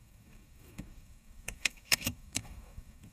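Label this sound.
air rifle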